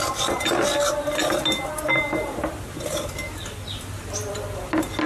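Metal spoons clinking and scraping against small glass bowls and a ceramic bowl as sauce is spooned out, a string of short clinks, some with a brief ring, with two louder clinks close together near the end.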